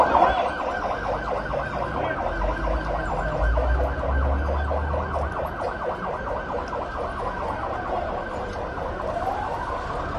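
Emergency vehicle siren, first a rapid warble, then switching about six and a half seconds in to a slow wail that falls, rises and falls again.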